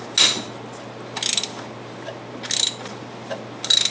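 Socket ratchet wrench worked in short strokes on a bolt at the crankshaft harmonic balancer: four brief bursts of pawl clicking about every second and a half, the first the loudest.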